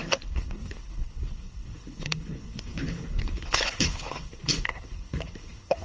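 A bicycle rolling over cobbled paving, with irregular knocks and rattles and a steady rumble of wind on the camera microphone.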